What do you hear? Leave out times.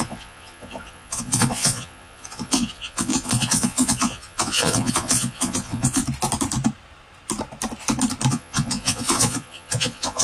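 Fast typing on a computer keyboard: quick runs of key clicks.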